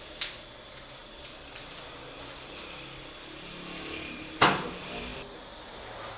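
Steady room hum with a few light clicks early on and one sharp, loud knock with a brief ring about two-thirds of the way through, like something hard struck or set down.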